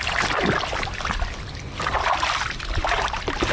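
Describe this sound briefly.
Water sloshing and splashing in a plastic stock tank as a hand rubs and scoops it over a soaking dog's back, in small irregular splashes.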